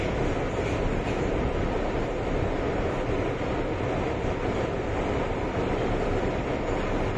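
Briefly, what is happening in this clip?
MTR M-Train electric multiple unit (cars A235/A228) running along the line, a steady rumble heard from inside the passenger car.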